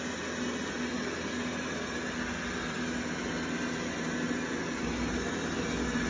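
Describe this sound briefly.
Dreame L20 Ultra robot vacuum running over a hard floor strewn with dry crumbs: a steady whir from its suction fan with a low hum underneath.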